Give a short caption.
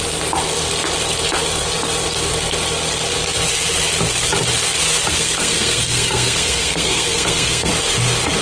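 Chopped onion sizzling in hot coconut oil in a nonstick frying pan while a spatula stirs it.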